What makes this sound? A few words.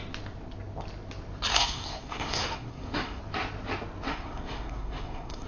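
chewing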